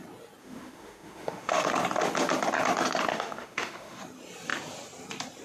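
Hollow plastic toy balls clattering and rattling against each other and a plastic toy bathtub as a toy figure is pushed among them, a dense rattle for about a second and a half, then a few single clicks.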